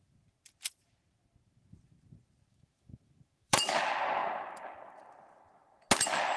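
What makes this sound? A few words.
pistol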